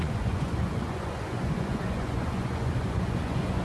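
Steady low rumble of outdoor ambience with no distinct events.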